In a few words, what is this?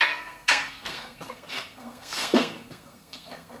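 welder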